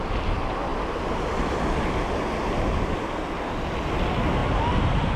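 Small waves breaking and washing up the sand in a steady rush, with wind buffeting the microphone. A few faint, distant voices come through near the end.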